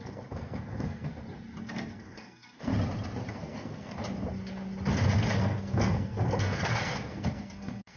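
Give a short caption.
Refuse truck's Geesinknorba Combi-split hydraulic bin lifter raising and tipping two wheelie bins.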